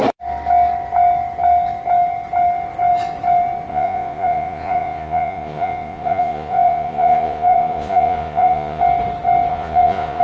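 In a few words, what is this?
level crossing bell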